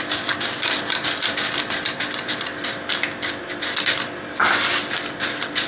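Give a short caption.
A hand pressing and patting buttered Oreo cookie crumbs into a foil-lined pan for a cheesecake crust: rapid, irregular crackling and ticking of crumbs and crinkling foil.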